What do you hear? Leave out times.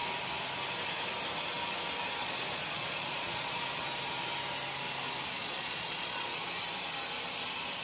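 Band sawmill running and cutting lengthwise through a large teak log, a steady sawing sound.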